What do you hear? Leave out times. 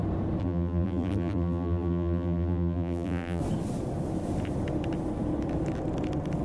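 Train running, heard from inside the carriage as it crosses a steel truss bridge: a loud, steady rumble of wheels on rail with a constant low hum.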